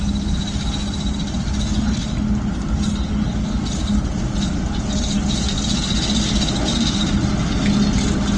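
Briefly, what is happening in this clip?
British Rail Class 08 diesel shunter's English Electric six-cylinder engine running as the locomotive rolls slowly toward the listener and passes close by. It grows steadily louder.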